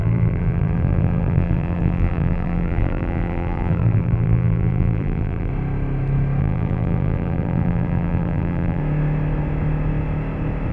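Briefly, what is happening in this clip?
Yamaha MT-03 motorcycle engine running at low town speed. Its pitch rises as it accelerates.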